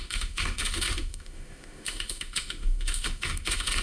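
Typing on a computer keyboard: a run of quick key clicks, thinning out for a moment about one and a half seconds in before picking up again.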